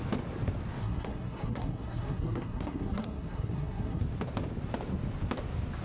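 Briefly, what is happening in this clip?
Aerial firework shells bursting in a rapid barrage.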